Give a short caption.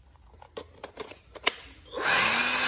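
A few handling clicks.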